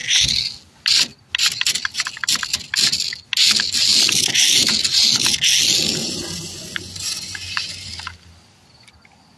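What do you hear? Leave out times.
Adventure Force RC stunt car's small electric motors and gears whirring in stops and starts as it drives over a trampoline mat, with scattered clicks and knocks.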